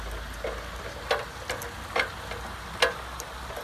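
Ratcheting clicks from a basketball hoop's height-adjustment jack as it is cranked up: a series of sharp clicks, about two a second, unevenly spaced.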